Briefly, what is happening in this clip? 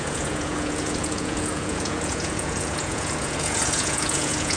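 Hot oil sizzling and crackling steadily around soyabean and chana dal kababs shallow-frying in a pan.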